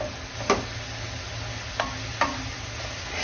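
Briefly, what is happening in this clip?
Wooden spatula stirring sliced bitter melon and ground beef in a nonstick frying pan over a low, steady sizzle, with scattered scrapes and taps of the spatula against the pan.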